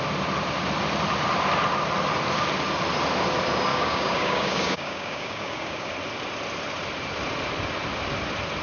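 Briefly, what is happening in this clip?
Diesel engines of heavy earthmoving machines and a dump truck running steadily.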